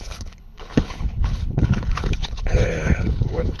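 Cardboard spark plug boxes and packaging being rummaged through in a car's boot: scattered rustles and light knocks over a steady low rumble.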